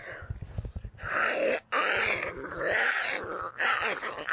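A man growling and groaning in a rough, gravelly voice, making several drawn-out growls one after another.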